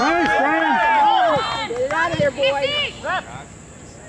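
Several voices shouting at once in overlapping yells, loudest in the first two seconds, then thinning to a few single shouts before dying down near the end.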